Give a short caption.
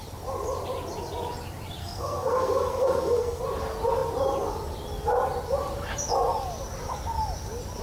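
Birds calling at a seed feeder: short runs of low, quick notes.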